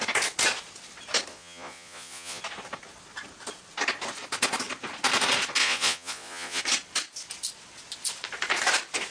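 Irregular bursts of light clicking and rattling from hand work fastening the Jeep Liberty's plastic grille, as its small Torx screws are started and driven in.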